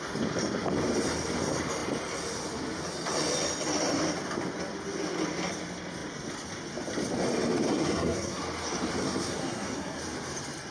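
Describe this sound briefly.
Container freight train wagons rolling slowly past, a continuous rumble and clatter of wheels and couplings that swells and eases, with a few knocks.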